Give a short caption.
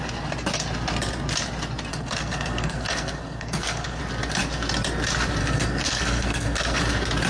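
Magnif coin sorter running: coins clatter and clink rapidly as they drop through the sorter into the wrapper tubes, over a steady low motor hum.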